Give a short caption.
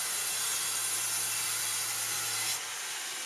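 Wood-Mizer WB2000 wide band sawmill sawing through a log: a steady, hissing cut of the wide band blade in the wood.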